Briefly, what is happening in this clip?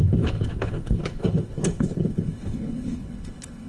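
Light, irregular metal clicks and taps of a hand Allen key being picked from a set of hex keys and fitted to the bolts of a Double 1 robot's wheel hub.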